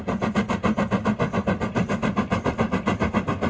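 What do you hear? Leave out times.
Steam locomotive working hard across a viaduct, its exhaust chuffing in a fast, even beat that grows steadily louder as it approaches.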